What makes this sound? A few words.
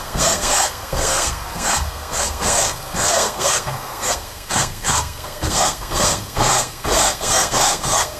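paintbrush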